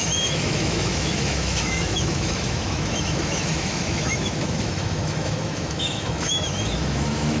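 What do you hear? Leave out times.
Slow-moving city street traffic heard from a vehicle in it.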